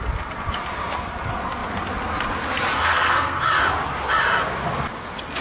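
A bird cawing three times in quick succession, about two and a half to four seconds in, over a low rumble.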